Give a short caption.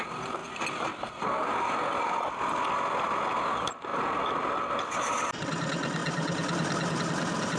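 Metal lathe running with its spindle turning a workpiece while a boring tool cuts inside the bore.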